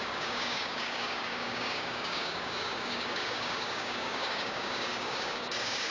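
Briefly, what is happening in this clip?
Empty freight wagons, boxcars and covered hoppers, rolling past: a steady rumble and clatter of steel wheels on the rails, with a faint high ringing tone over it.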